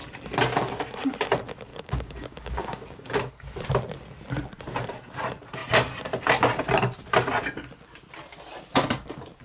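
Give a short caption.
Small hand tools being rummaged through and handled on a workbench: irregular clicks, light clinks and rustling, the kind made while picking a 3.5 mm washer punch out of a set.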